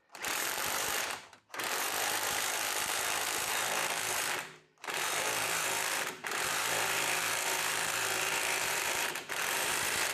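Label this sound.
impact wrench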